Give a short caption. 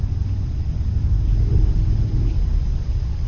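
A steady low rumble of background noise with no speech, the same rumble that runs under the talk on either side.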